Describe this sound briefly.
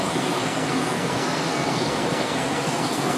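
Steady rolling rumble of Märklin AC HO-scale model trains running on a large layout, wheels and pickup sliders clattering on the track.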